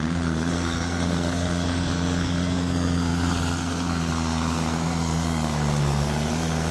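Super Sport class pulling tractor's diesel engine running hard at steady high revs under full load while dragging a weight-transfer sledge; the pitch holds level, dipping slightly about five and a half seconds in.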